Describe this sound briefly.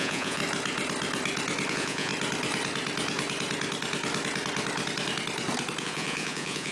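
Old single-cylinder Briggs & Stratton four-stroke lawnmower engine, freshly rebuilt with its carburetor not yet adjusted, catching on a rope pull and running with rapid, even firing pulses.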